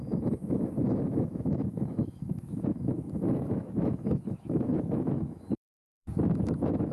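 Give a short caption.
Wind buffeting the microphone.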